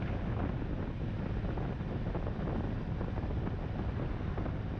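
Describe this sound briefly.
Wind buffeting the microphone: a loud, steady rumble with no pauses.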